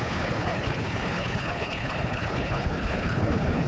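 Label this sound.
miniature train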